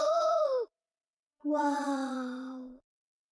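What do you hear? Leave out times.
Two wordless vocal exclamations with silence between them. The first is a short, high sound that rises and falls.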